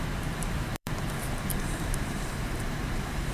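Steady low background rumble of the room, with a few faint ticks; the sound cuts out completely for a split second about half a second in.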